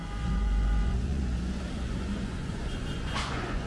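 A bus's engine rumbling as it passes close by, loudest about half a second to a second in. A horn sounds for about a second at the start, with a brief toot again about three seconds in.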